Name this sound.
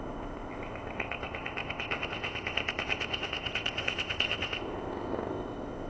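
bird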